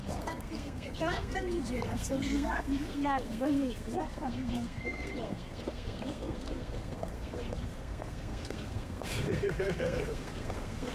Rynek Kosciuszki, Bialystok, Poland - main square ambience 2